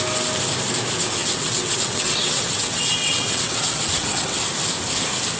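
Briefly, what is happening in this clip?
Crushed mothball powder being rubbed and pressed.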